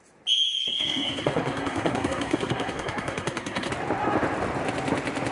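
A high steady tone about half a second in, lasting about a second, marks the start of the point. Straight after it, paintball markers open up in loud, rapid, continuous fire from several players at once.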